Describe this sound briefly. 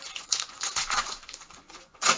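Trading cards being handled and shuffled in gloved hands: dry crinkling and rustling.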